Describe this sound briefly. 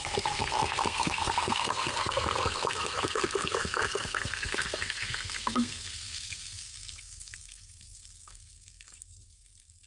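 Cola poured into a glass.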